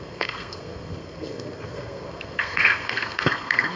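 A football struck once, then about five sharp kicks in quick succession near the end, roughly three a second, as balls are passed in a training drill.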